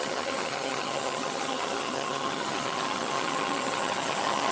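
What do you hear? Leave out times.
Inboard engine of a 2008 Malibu Wakesetter 23 LSV wakeboard boat idling steadily, heard up close in the open engine bay.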